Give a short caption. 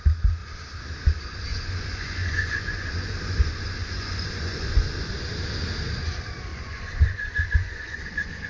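Sodi RSX2 electric kart's motor whining, its pitch rising and falling with speed through the corners, over a low rumble with frequent sharp knocks.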